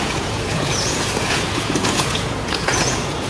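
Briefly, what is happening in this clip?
Outdoor forest ambience.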